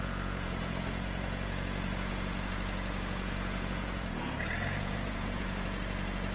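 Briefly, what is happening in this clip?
Tractor engine running steadily while a front-end loader tractor works.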